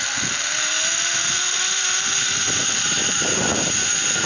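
Zipline trolley pulleys whirring along a steel cable during a ride: a loud, steady high whir with a faint tone that drifts slowly upward. A broader rush of noise swells a little past halfway.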